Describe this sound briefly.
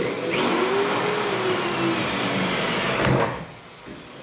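Corded electric drill boring holes in a car's steel rocker panel.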